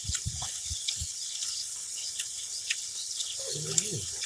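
Eating sounds at a table: a few soft knocks and clicks of spoons and snail shells against bowls in the first second or so, then a faint steady hiss, with a short hum from a voice about four seconds in.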